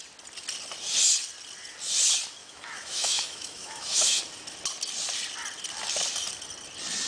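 Nunchaku swishing through the air as a group strikes in unison, a short whoosh about once a second.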